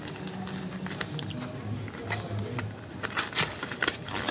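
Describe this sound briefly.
A thin card sleeve holding a SIM ejector pin and a paper guide being handled and opened in the hands, making faint rustling and crinkling.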